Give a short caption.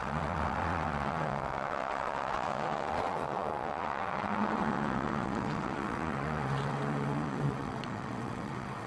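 A car passes by on a nearby street.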